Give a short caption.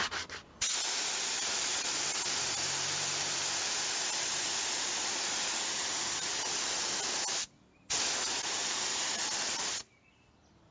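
Sandpaper rubbed by hand over body filler on a steel chain hoist end cover, in fast, even back-and-forth strokes.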